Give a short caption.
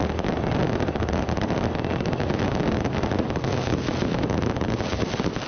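Fireworks barrage: aerial shells and comets bursting overhead in dense, rapid succession, a continuous stream of bangs and crackle without a break.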